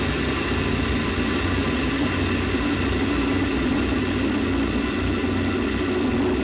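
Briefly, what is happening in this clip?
Space Shuttle solid rocket booster recorded on board: the booster running with a steady loud noise that slowly lessens as it climbs into thinner air.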